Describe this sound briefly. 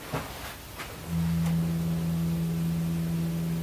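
Zanussi ZPAC9002 portable air conditioner switched on: a single short high-pitched beep from its control panel, a couple of faint clicks.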